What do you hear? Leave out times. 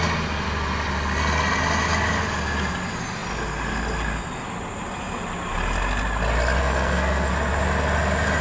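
CAT wheel loader's diesel engine running and revving under load as it drives and works its log grapple, its pitch rising and falling.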